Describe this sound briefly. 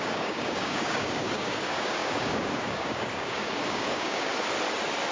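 Lake Michigan waves breaking and washing up a sandy beach.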